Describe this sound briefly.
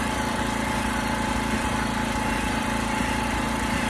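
Corded drill spinning a rubber decal eraser wheel against a truck's painted side, running steadily with a constant whine and no change in speed.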